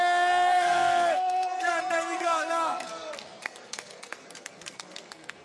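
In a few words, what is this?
cheering crowd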